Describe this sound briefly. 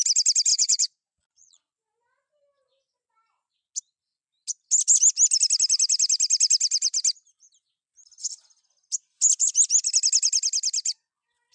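Male olive-backed sunbird singing.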